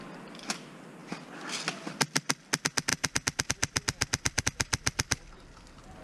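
Krytac airsoft rifle with a Wolverine Inferno Gen 2 HPA engine firing one long full-auto burst of about thirty shots, roughly ten a second, starting a little over two seconds in. A few single clicks come before the burst.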